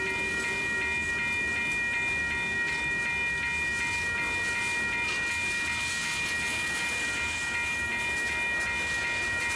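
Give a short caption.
Freight train of enclosed autorack cars rolling steadily past, with a steady high-pitched ringing squeal over the rumble of the wheels.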